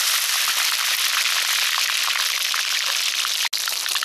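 Whole chicken deep-frying in hot oil in a wok: a loud sizzle as it goes in, easing into a steady crackling and popping of the bubbling oil.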